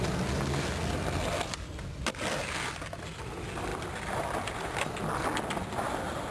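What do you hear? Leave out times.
Skateboard wheels rolling on pavement with a steady gritty rumble, broken by several sharp clacks of the board hitting the ground.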